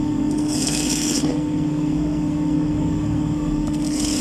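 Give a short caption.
Industrial sewing machine running steadily with a constant hum, stitching an invisible zipper to the fabric as a quick fixing seam.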